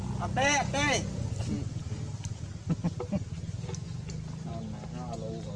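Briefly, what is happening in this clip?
A motor engine running steadily underneath.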